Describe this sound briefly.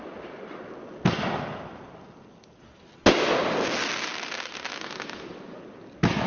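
Consumer firework artillery shells fired one after another, about six in all.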